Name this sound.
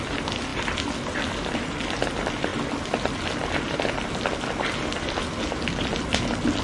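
rain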